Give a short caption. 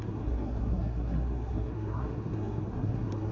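A low, steady rumble like distant road traffic.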